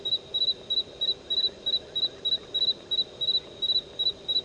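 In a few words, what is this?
pulsing tone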